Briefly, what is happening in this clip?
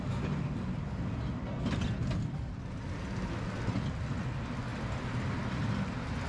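Reverchon spinning coaster car rolling along its steel track: a steady loud rumble of the wheels, with a few sharp clacks along the way.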